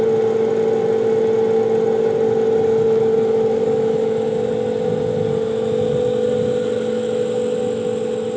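Large Caterpillar GT5733 turbocharger cartridge assembly spinning at steady speed on a belt-driven dynamic balancing machine: a steady hum with one strong tone, easing slightly toward the end. The rotor is running in balance, at under 0.5 gram-inch.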